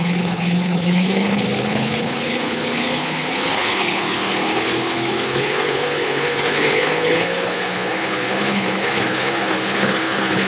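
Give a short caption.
Engine of a 1950 Ford super modified pulling truck at full throttle during a pull.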